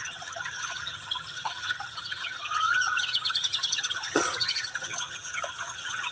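Many wild birds chirping and twittering, with a short rising-and-falling whistled call about three seconds in and a quick falling call about four and a half seconds in.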